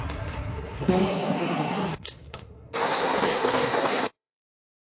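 About a second of open-air beach noise, then an electric hand mixer running through pancake batter in a few abruptly cut stretches. All sound cuts off suddenly for about the last second.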